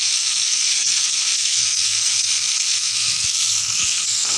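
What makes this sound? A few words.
frying food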